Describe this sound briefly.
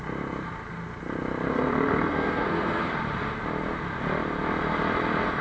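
Motocross bike engine being ridden, revving up and easing off again and again, its pitch rising and falling with the throttle.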